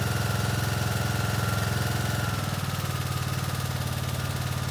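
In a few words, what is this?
lawn mower engine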